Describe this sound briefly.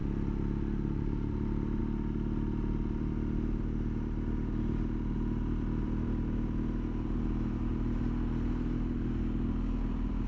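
BMW R nineT's air/oil-cooled boxer-twin engine running at town speed along with wind and road noise.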